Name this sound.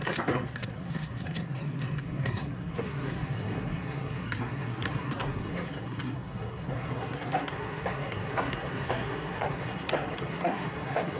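lathe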